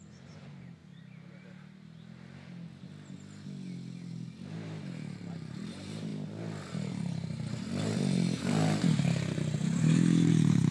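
Small motorbike engine revving up and easing off again and again as it rides over dirt jumps, growing steadily louder as it approaches and loudest as it passes close by near the end.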